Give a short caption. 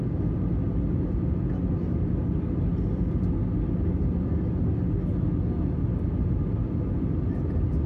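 Steady cabin noise of an Airbus A320 airliner in flight, heard from inside the cabin: an even rumble of engines and rushing air, heaviest in the low range, with a faint steady hum running through it.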